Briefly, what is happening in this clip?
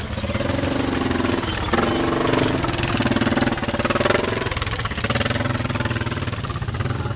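Quad bike (ATV) engines running on a rough lane.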